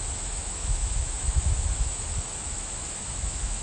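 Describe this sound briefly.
A steady, high-pitched chorus of insects in summer woodland.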